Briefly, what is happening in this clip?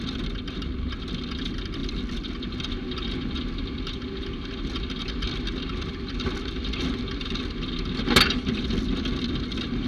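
A utility vehicle's engine runs over rough ground amid a steady rush of noise and scattered knocks.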